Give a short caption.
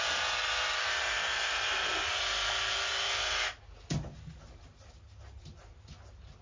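Electric pet-grooming clippers running with a steady whir.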